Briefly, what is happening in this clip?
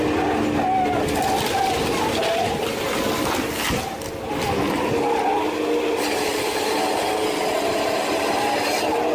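Tracked forestry harvester running under load, its engine and hydraulics steady while the harvester head feeds and saws a spruce log.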